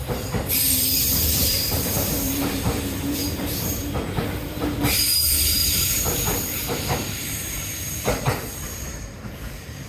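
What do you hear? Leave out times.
A JR 211 series electric multiple unit pulling out and accelerating past. The traction motors whine, rising in pitch, over a growing rumble.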